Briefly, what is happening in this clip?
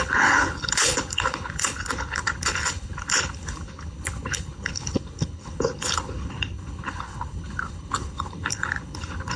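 A person chewing and biting mouthfuls of chicken adobo in coconut-milk sauce, eaten by hand: close-up mouth sounds made of many short smacking clicks.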